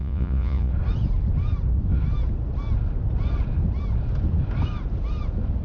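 A big-game fly reel squealing under a tightly cranked drag as a giant trevally pulls line. Each squeal rises and falls in pitch, repeating evenly about two to three times a second, over the low rumble of wind and the boat.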